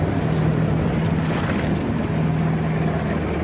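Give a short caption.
Riverine Command Boat's twin diesel engines and waterjets running at speed, a steady low drone under the rushing hiss and splash of its wake and spray.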